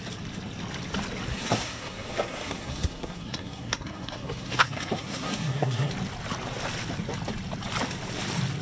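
Small fishing boat at sea: a steady low hum under wind on the microphone and moving water, with scattered sharp knocks and clicks from gear against the hull. A fish splashes at the side of the boat near the end.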